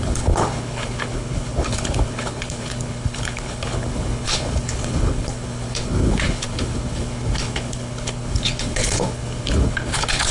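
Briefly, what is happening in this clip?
Plastic battery holder being pried and pushed out of a small device's case by hand.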